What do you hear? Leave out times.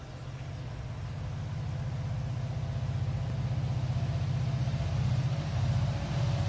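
EMD SD70M-2 diesel locomotive's two-stroke V16 prime mover running as it approaches.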